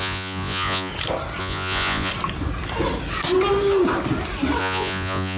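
Baby goat kid sucking milk from a feeding bottle: faint smacking and clicking, with one short low call about three and a half seconds in.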